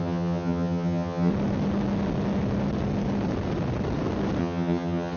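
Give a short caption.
RC model airplane engine heard close up from a camera mounted on the plane.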